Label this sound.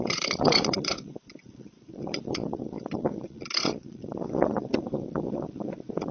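glassware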